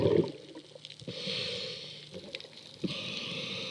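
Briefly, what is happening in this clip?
Scuba diver breathing through a regulator underwater.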